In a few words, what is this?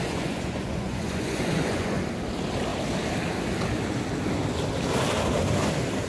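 ocean waves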